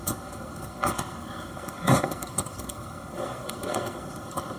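Cutters snipping the tails off plastic zip ties that hold a mesh radiator grille in a car bumper opening: a handful of short, sharp snaps, the loudest about two seconds in.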